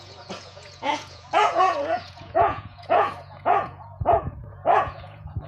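A dog barking over and over, a run of seven or eight barks at about two a second. A few low knocks follow near the end.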